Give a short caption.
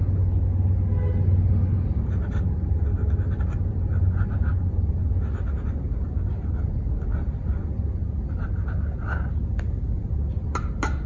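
Dip pen's metal nib scratching across drawing paper in short, repeated hatching strokes.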